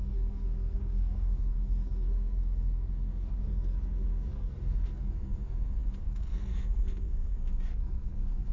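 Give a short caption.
Car driving at low speed: steady low engine and road rumble with a faint hum. A few brief light clicks or knocks.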